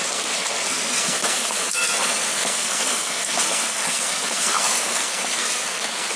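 Chicken pieces sizzling and simmering in tomato juice in a kadai, a steady hiss, while a metal spatula stirs them and clicks and scrapes against the pan now and then.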